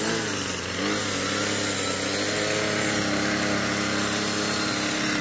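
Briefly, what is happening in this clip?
Ryobi 25cc two-stroke string trimmer engine running fast.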